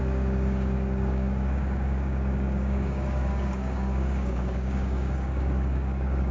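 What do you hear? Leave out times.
Mitsubishi 120 hydraulic excavator's diesel engine running steadily under working load, with a higher hydraulic whine that rises and drops away again and again as the machine works.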